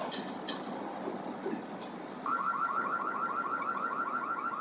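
A steady rushing noise. About two and a half seconds in, a car alarm starts up: a fast, high chirp repeating about ten times a second.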